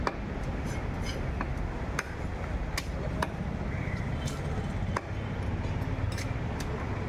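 A large knife working over a tilapia, scraping scales with irregular sharp clicks and ticks of the blade, over a steady hum of street traffic. A vehicle horn toots briefly at the very start.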